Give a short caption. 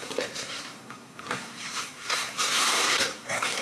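Paper wrapping rustling and crinkling in short, irregular bursts as a small gift package is unwrapped by hand.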